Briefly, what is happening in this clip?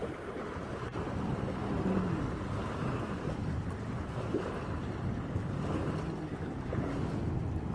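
Wind buffeting the microphone and water lapping, with a Sea-Doo jet ski's engine running out on the water, its pitch wavering as it speeds and turns.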